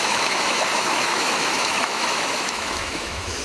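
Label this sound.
stream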